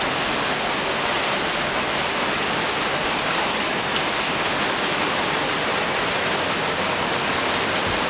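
Steady heavy rain falling, an even hiss of downpour.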